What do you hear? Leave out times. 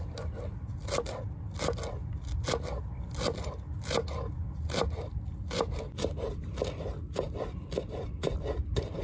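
Cleaver chopping a pile of fresh wild greens on a wooden board, each stroke a sharp knock on the wood.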